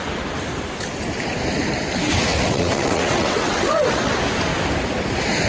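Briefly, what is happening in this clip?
Small waves breaking and washing up on a gravel shore, a steady surf wash that swells and eases.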